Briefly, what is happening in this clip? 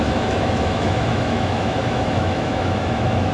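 Diesel air heater in its cool-down after being switched off: the blower fan runs on with a steady whirring noise and a constant hum, and the fuel pump has stopped.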